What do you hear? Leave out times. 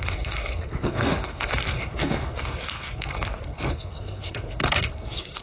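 Gym chalk blocks being broken and crushed by hand, crumbling with soft crunches and irregular crackles, with a few sharper snaps spread through.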